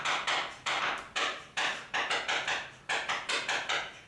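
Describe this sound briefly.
Chalk writing on a blackboard.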